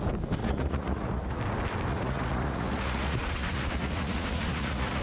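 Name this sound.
wind noise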